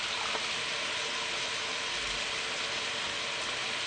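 Chopped onions and peppers frying in a stainless steel pot: a steady sizzle and crackle.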